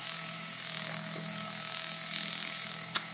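Foredom flex-shaft rotary tool running steadily with a flap sanding attachment turning against the inside of a sterling silver ring, a constant hum with a light hiss. A single sharp tick comes about three seconds in.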